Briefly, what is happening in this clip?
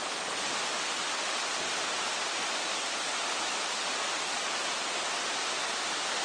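Salto San Martín, a large waterfall of Iguazú Falls, with a heavy curtain of water pouring into a white-water gorge: a steady, even rush of falling and crashing water with no breaks.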